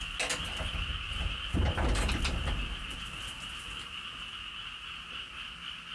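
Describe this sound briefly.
Steady night chorus of frogs.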